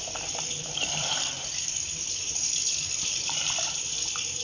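A steady stream of water poured into a metal pot of boiling black glutinous rice, splashing into the liquid.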